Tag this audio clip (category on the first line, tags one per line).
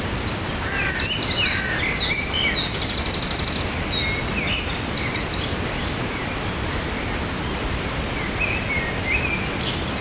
Sound effects > Animals
chirp
France
brid
2025
Saturday
Mono
Albi
NT5
81000